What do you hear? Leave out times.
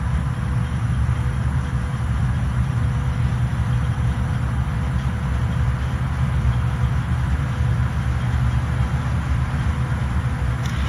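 Bizon Rekord Z058 combine harvester running at work, its engine and threshing machinery a steady low drone with a faint, thin steady whine above it.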